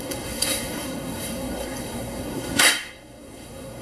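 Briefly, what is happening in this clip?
Butter being rubbed by hand over a metal baking sheet to grease it, a soft rubbing against a steady background hum.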